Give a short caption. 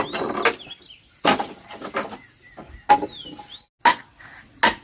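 Steady chopping.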